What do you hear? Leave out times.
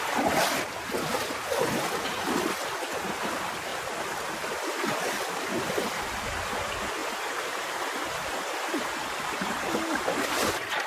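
Shallow, rocky river rushing steadily over stones, with a few brief sharp splashes.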